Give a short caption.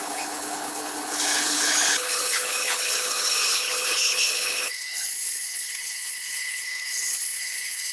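Bandsaw running with its blade cutting through pallet pine, a steady hum under a hiss of sawing.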